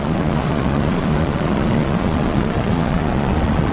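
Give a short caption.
Steady rushing of a mountain creek's water running over rocks and stones.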